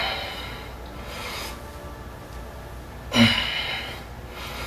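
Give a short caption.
A man breathing hard while exercising.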